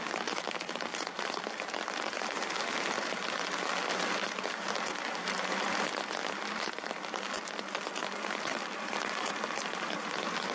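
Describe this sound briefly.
Steady rain, with a dense, irregular patter of individual raindrop hits.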